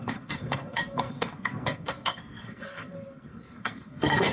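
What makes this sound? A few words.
egg beating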